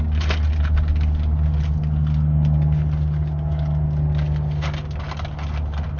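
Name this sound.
grill parts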